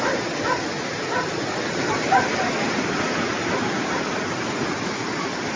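A huaico, a debris flow of mud and stones, rushing down a ravine and spilling over a wall: a steady rushing noise of moving water and mud.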